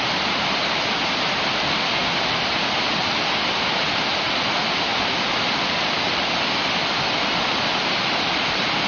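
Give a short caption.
River waterfall pouring steadily into the pool below, an even, unbroken sound of falling water from a cascade fed by the rains.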